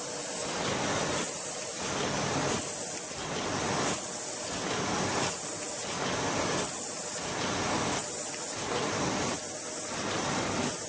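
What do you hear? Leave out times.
A320 automatic flat screen printing machine running.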